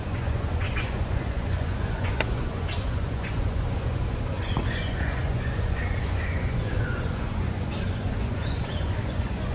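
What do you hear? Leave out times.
Insects trilling steadily in a fast, even, high-pitched pulse, with short faint chirps scattered through and a low background rumble.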